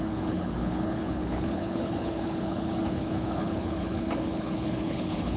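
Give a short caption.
JCB 3DX backhoe loader's diesel engine running steadily under load while the backhoe digs. A few sharp knocks sound over it.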